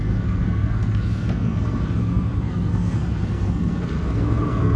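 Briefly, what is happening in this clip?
Radio-controlled scale crawler trucks running as they climb a steep dirt slope.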